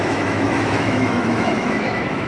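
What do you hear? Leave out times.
Small hard wheels of a loaded shopping-basket dolly rolling across a tiled shop floor, a steady rattling rolling noise.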